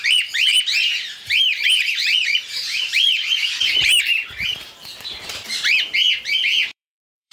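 A flock of cockatiels calling: many quick, rising-and-falling whistled chirps, several a second, thinning out midway and picking up again, with a brief cut-out near the end.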